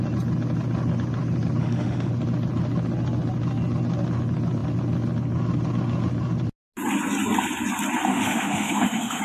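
Mini portable washing machine running with a steady low motor hum as its drum spins. After a short break about six and a half seconds in, water churns and sloshes in the tub as the machine agitates a foamy wash.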